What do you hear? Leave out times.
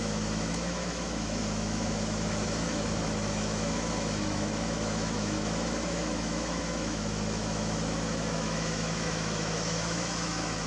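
CAT 320D2 GC hydraulic excavator's diesel engine running steadily while it digs and loads dirt, its note shifting slightly as the hydraulics take load.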